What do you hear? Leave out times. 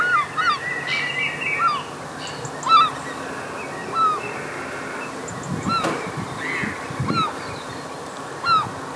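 A flock of birds calling.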